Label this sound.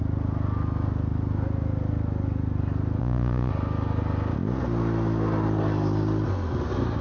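snowmobile engine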